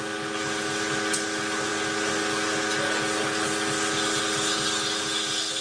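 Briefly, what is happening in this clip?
Air spray gun hissing steadily as it sprays finish onto a wooden tabletop, over a steady mechanical hum.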